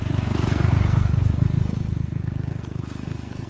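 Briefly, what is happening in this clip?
Small motorbike riding past close by on a dirt lane.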